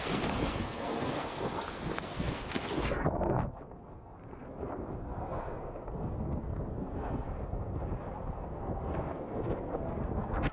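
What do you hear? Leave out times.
Waves breaking and washing in foaming surf, with wind buffeting the microphone.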